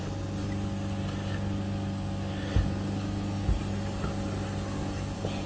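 Steady low machine hum, engine-like, made of a few steady low tones, with two short low thumps about two and a half and three and a half seconds in.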